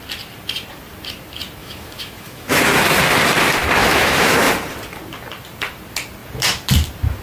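Deflated nylon inflatable fabric rustling for about two seconds as it is lifted and shaken out, starting about two and a half seconds in. Light clicks of a plug and cord being handled come before it, and two sharp knocks come near the end.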